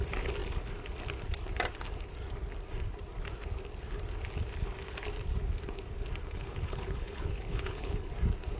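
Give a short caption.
Wind rushing over the microphone as a bicycle rolls along a wet gravel road, with the tyres crunching on the stones and scattered sharp clicks of grit.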